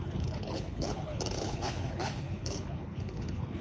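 Motorcycle engines running, a steady low drone, with faint voices of people around.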